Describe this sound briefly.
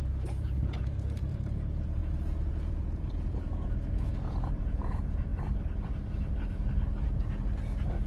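A dog panting steadily inside a car's cabin, over the low rumble of the car being driven slowly across bumpy grass.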